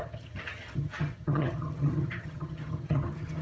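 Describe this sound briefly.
Small metal hand tools being handled and set down on the lathe: a series of irregular clunks and clinks.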